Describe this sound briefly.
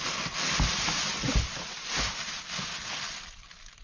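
Thin plastic bag crinkling and rustling as a gloved hand rummages through it inside a plastic storage tote.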